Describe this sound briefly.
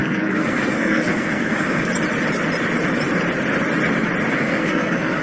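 Engines of the car ferry Sumoto running as the ship moves close past the quay: a steady low drone.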